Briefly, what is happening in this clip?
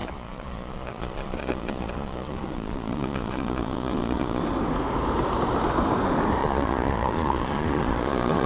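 Road traffic: cars driving past.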